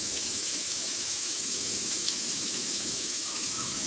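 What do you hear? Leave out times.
Chopped onions and garlic sizzling steadily in hot oil in a kadai, with a few faint ticks.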